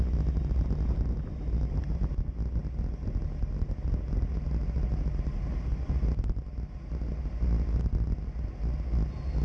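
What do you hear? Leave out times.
Loud, steady wind buffeting on a GoPro's microphone from the speed of a road bicycle descending a mountain road.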